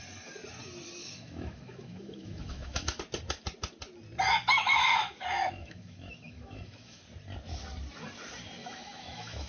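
A rooster crows once, about four and a half seconds in; this is the loudest sound. Just before it comes a quick run of about eight sharp clicks, and low grunting and snuffling from wild boar piglets feeding runs underneath.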